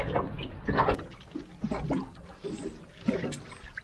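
Water splashing and sloshing as a mesh catch bag is held and moved in the water against a boat's side, with a few short knocks.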